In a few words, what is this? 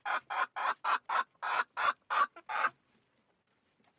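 chicken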